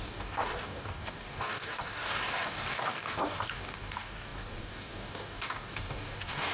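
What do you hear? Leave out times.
Comic book pages being turned by hand.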